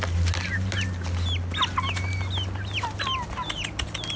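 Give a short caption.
A flock of hens and half-grown chicks clucking and peeping.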